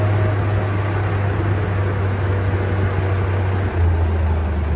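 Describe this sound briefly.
Airport baggage tug driving across the ramp: a steady low rumble from the moving vehicle.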